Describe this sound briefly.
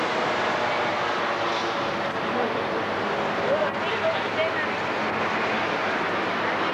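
A steady, loud rushing roar of traffic or engine noise, with indistinct voices of people gathered around a car.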